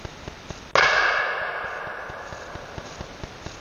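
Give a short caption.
A single .45 ACP pistol shot from a Smith & Wesson Governor revolver.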